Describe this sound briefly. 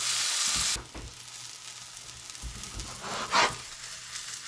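Food sizzling in hot oil in a frying pan.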